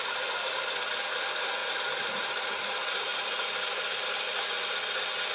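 Small battery-powered egg-decorating spinner running steadily, its motor and gears whirring as it turns an egg.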